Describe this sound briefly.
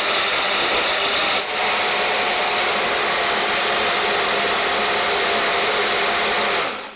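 Agaro personal blender's motor running steadily at full speed, pureeing tomatoes with a ground spice masala and a little water in its cup.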